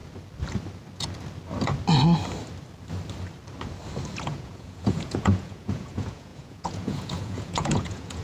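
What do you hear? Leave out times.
Scattered small knocks, clicks and rustles of a large fish being handled at a boat's side while a fishing hook is worked out of its mouth.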